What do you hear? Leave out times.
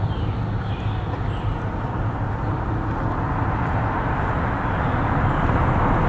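A car driving past on the street.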